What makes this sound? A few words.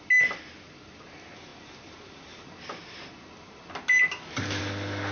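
microwave oven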